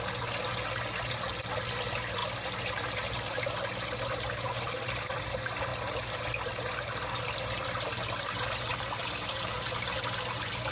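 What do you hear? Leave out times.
Aquarium filter water trickling and splashing steadily into the tank over a low steady hum.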